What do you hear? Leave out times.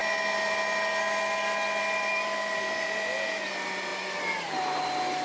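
Sped-up sound of a mobile crane's engine running under load, heard as a steady high mechanical whine.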